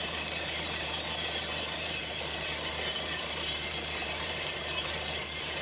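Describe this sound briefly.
Borehole drilling rig running steadily with a deep, even hum. Over it comes a continuous hiss and splash as water and cuttings are blown out of the borehole at the wellhead, a sign that the bit has reached water.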